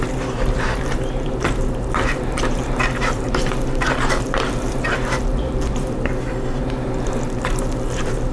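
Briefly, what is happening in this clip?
A fork stirring and scraping wet noodles and broth in an instant noodle cup: small liquid squishes and scattered light clicks of the fork against the cup, over a steady low background hum.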